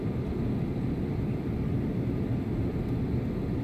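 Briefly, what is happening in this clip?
Steady cabin noise inside a passenger airliner in flight: engine and airflow noise, an even low rumble that doesn't change.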